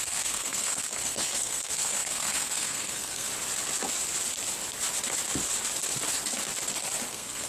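Disposable puppy training pad crinkling and rustling under two young Chihuahua puppies' feet as they wrestle and scamper across it, with scattered small ticks and scratches.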